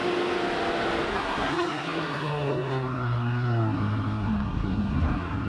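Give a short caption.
Four-wheel-drive engines revving up and down under load as the vehicles climb a soft sand dune track, the engine note rising and falling repeatedly.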